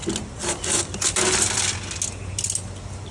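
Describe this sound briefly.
Paper bag of concrete mix being torn open and handled in a metal wheelbarrow: irregular paper rustling and tearing with scattered small clicks and scrapes.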